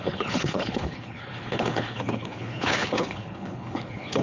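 Several separate knocks and clanks of scrap items being handled and set down.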